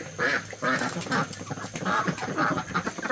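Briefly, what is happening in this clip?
Farmyard poultry calling.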